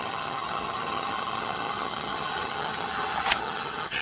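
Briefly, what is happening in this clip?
A machine running with a steady hum, with a few sharp knocks.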